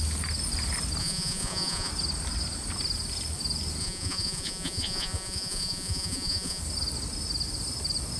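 Insects chirping in a steady, even pulse, with a higher continuous trill above it. A few faint clicks, and one sharper click about four and a half seconds in.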